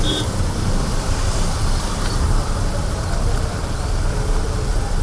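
Slow city traffic on a wet road: a steady low rumble of car and motorcycle engines with the hiss of tyres on wet tarmac.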